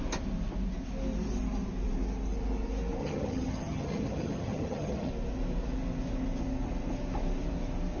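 Diesel engine of an Escorts TRX15 pick-and-carry crane running steadily while the crane drives, heard from inside the cab, with a few light clicks and rattles.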